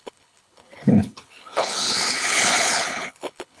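A woman's short closed-mouth "mm", then a long breathy exhale lasting about a second and a half.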